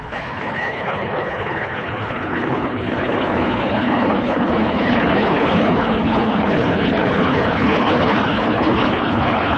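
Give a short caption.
Airbus A320-family airliner's jet engines passing low overhead on final approach.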